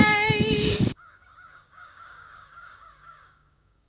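A small group shouting a long, drawn-out "Viking!" together and laughing, cut off abruptly about a second in. Faint warbling chirps follow.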